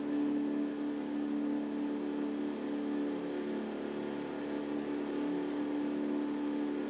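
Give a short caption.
Boat's outboard motor running steadily, its drone holding one even pitch with a hiss of noise over it.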